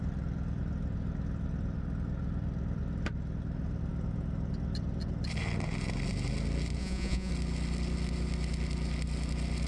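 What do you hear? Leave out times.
An engine runs steadily.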